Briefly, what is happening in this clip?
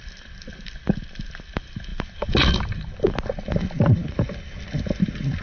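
Underwater ambience through a diver's camera.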